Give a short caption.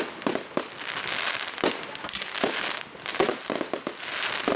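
Aerial shells of a professional fireworks display bursting.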